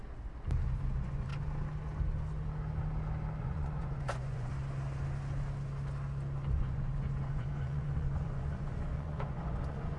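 Off-road vehicle's engine running steadily under load as it drives a dirt road, heard from inside the cab as a low drone that gets louder about half a second in. A few sharp knocks and rattles from the rough track.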